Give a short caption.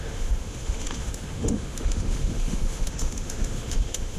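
Giant mountain bike riding over dirt singletrack: tyres rolling over roots and rough ground, with the frame and chain rattling in frequent clicks and knocks over a steady low rumble.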